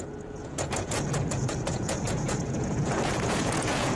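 Road noise in a car driving close beside a truck on a wet road. About a second in comes a fast run of sharp clicks, about six a second, lasting some two seconds, then a dense rush of noise that grows louder.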